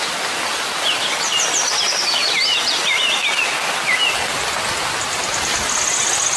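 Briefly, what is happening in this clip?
Steady soft rain falling.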